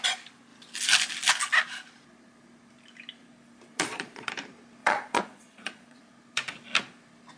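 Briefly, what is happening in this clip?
A run of kitchen sounds.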